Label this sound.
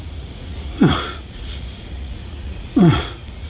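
man's voice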